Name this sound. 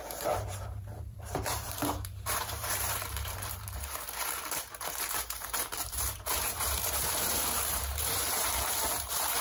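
paper packaging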